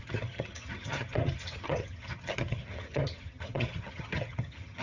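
Wet hands squeezing and pressing sticky bread dough in a plastic mixing bowl: irregular squelches and soft knocks, one to three a second.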